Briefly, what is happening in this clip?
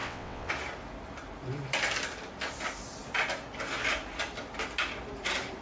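Irregular plastic clicks and clattering from a handheld LEGO magnetic maze, as a magnet under the board drags the game piece along and knocks it against the brick walls.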